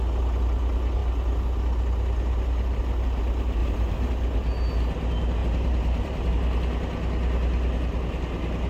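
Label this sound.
diesel engine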